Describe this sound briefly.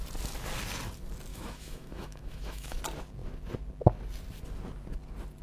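A person biting into and chewing packed humidifier frost: a long run of crisp crunches, some much louder than others.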